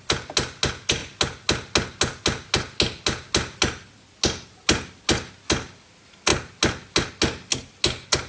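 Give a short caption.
Hammer driving nails into a window frame to fix it in place.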